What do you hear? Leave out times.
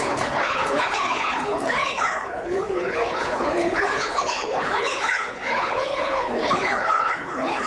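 Many children's voices chattering and calling out at once, with overlapping talk throughout.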